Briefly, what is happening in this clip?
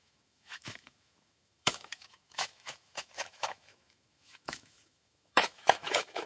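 Long-handled hand tool scraping and chopping into loose clay soil, pushing dirt in around the base of a post. It comes in short bursts of sharp scrapes and knocks with pauses between.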